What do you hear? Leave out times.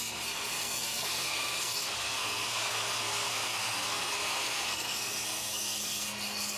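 Handheld rotary tool with a small abrasive cut-off disc cutting into cement plaster along a crack, a continuous high grinding hiss, its motor note shifting now and then as the disc bears into the cut.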